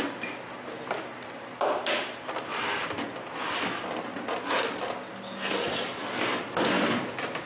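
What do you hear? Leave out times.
Handling noises: irregular clicks, knocks and rustles as the opened microwave oven and its parts are handled.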